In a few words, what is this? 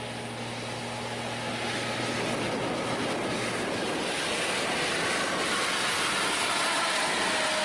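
tractor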